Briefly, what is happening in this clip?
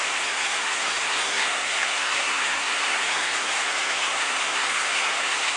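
A steady, even hiss that holds at one level throughout, with no separate drops or knocks.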